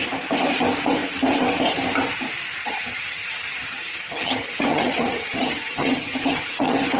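Spatula stirring and scraping chopped bilimbi (irumban puli) pieces around a kadai in hot sesame oil, with sizzling, in repeated strokes. The strokes pause for a couple of seconds midway, then resume.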